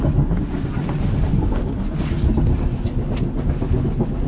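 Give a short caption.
Wind buffeting the microphone, a steady low rumble.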